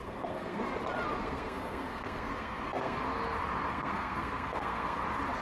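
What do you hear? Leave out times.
Padel rally.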